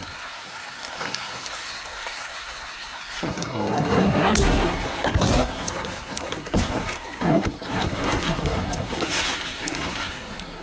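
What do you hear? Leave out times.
Water sloshing and splashing around a kayak in irregular surges, with sharp knocks against the hull. Wind noise on the microphone runs through it.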